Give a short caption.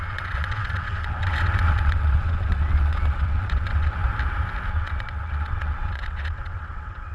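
Airflow buffeting the camera microphone in paraglider flight: a steady rumbling rush that swells and eases.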